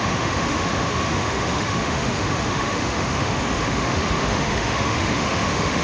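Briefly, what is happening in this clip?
Steady rushing of a small rocky stream, water running over boulders in an even hiss that does not change.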